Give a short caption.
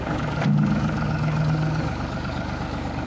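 Ford 445D skip loader's diesel engine running steadily, its pitch rising briefly a couple of times as it works the burn pile.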